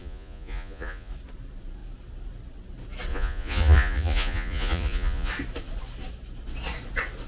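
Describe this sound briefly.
Abrasive polishing cloth rubbed in small circles on a steel knife blade to scrub off rust spots. It makes faint, uneven scrubbing strokes, a few of them louder than the rest.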